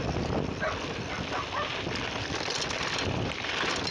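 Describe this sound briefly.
Wind buffeting an action camera's microphone as a mountain bike rolls down dirt and gravel alleys, with the crunch of tyres on the loose surface and the bike rattling over bumps.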